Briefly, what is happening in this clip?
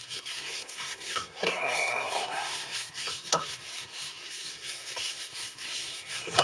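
Cloth rubbing and scrubbing over the face of a new steel brake disc as it is wiped down with methylated spirits to clear grease contamination.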